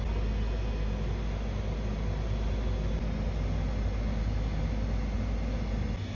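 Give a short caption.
Steady mechanical drone of nearby air-conditioning outdoor units running, with a steady low hum.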